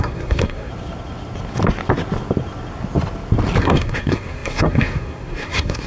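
A folded paper instruction leaflet being handled and leafed through: a string of short paper crinkles and rustles, loudest a little past the middle.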